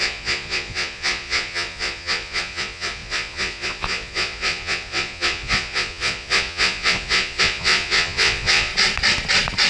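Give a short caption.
Narrow-gauge steam locomotive working up a grade.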